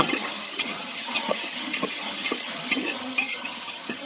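Chopped onions, dried red chillies and curry leaves sizzling in hot oil in an aluminium pressure cooker, stirred with a flat metal spatula that scrapes and clicks on the pan bottom about twice a second.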